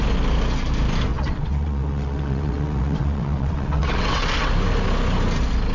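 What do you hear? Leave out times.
Diesel excavator running steadily under load while backfilling a trench, its hydraulics working, with about five short bursts of rushing, scraping noise as dirt is pushed and dumped.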